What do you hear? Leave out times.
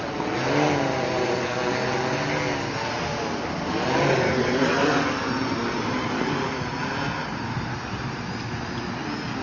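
MikroKopter quadcopter's brushless electric motors and propellers buzzing in flight.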